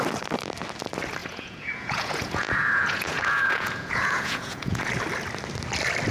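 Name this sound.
crow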